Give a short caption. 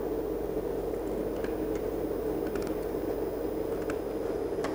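Scissors cutting through a sheet of paper in a few faint snips over a steady background hum.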